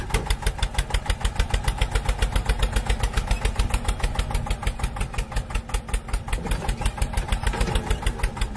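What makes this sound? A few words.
engine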